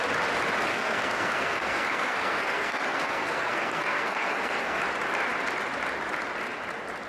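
Audience applauding, loud at once and dying away near the end.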